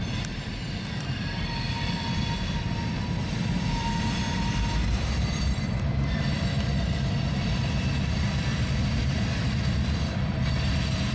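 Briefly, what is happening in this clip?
BNSF GP38-2 diesel-electric switcher locomotive running close by on street trackage.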